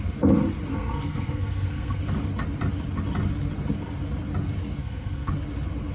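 A plastic rice paddle knocks once sharply against a non-stick frying pan about half a second in, then light scattered ticks as steamed glutinous rice is stirred into bubbling coconut-milk and palm-sugar syrup.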